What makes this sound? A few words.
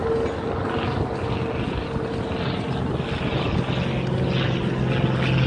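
engine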